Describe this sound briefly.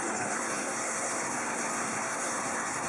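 Geyser fountain's water jets spraying up and splashing onto rocks: a steady rushing hiss.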